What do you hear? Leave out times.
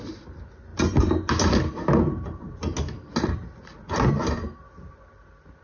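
Parts of a black metal wire rack knocking and rattling against each other as they are fitted together by hand.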